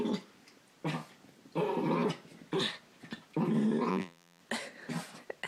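Miniature pinscher growling in a string of short bursts, about six in the space of a few seconds: play growling at a cat.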